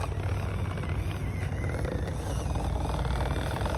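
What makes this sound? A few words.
RC car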